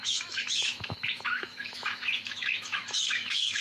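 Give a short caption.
Several budgerigars chattering and warbling in a cage: a dense, unbroken stream of quick high chirps and squawks.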